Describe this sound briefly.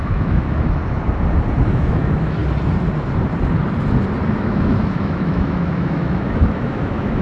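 Boeing 777-300ER's twin GE90 jet engines running loud and steady as the airliner rolls along the runway, a deep rumble with a rushing roar on top.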